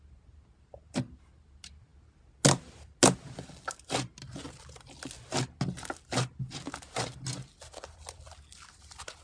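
Thick blue slime being pressed and squeezed by hand, giving sharp pops and crackles. Two loud pops come about two and a half seconds in, then a run of quicker pops, and it goes quieter near the end as the slime is stretched.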